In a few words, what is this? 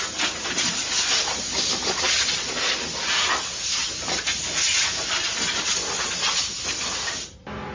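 air blow gun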